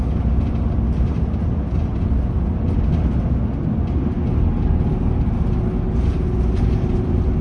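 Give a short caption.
Interior ride sound of an Isuzu Erga city bus with its four-cylinder diesel engine.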